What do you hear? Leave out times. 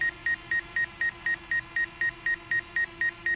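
DJI Spark drone hovering with a steady hum.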